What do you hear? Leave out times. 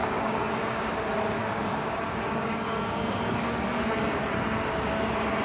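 Quadcopter drone hovering close by, its propellers giving a steady hum of several tones over constant road-traffic noise.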